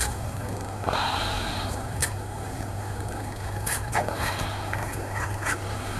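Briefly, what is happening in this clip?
Scattered light clicks and two short scrapes as small tools and boards are put away on a workbench, over a steady low hum.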